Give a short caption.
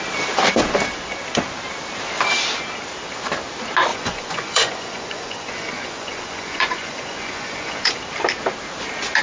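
About half a dozen sharp, scattered clicks and light knocks of workbench gear being handled, as an insulated probe on a long plastic pipe is moved into place over the setup.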